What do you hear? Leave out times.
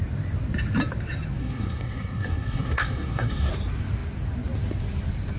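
Insects chirring in one steady, continuous high trill.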